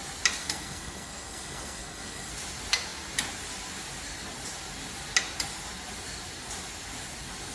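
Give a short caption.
Corliss steam engine of a York ammonia refrigeration compressor running slowly.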